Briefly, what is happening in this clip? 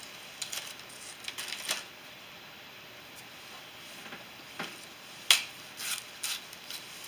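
Crinkling of a foil-lined cookie packet as cookies are taken out.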